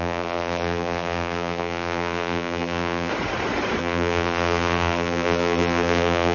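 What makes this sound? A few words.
rushing water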